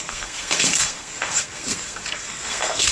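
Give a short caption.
Irregular handling sounds on a road bike's drop handlebar: short scrapes, rustles and light clicks as a gloved hand unwinds the bar tape.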